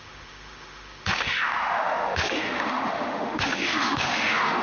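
Four shotgun shots in quick succession, the first about a second in and the last two closer together, each trailing off in a long echo.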